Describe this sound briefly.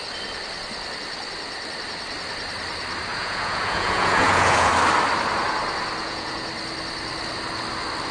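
Night roadside ambience: vehicles pass one after another, each a swell of road noise that rises and fades.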